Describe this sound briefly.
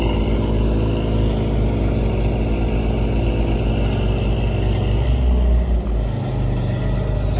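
Sports-car engine idling.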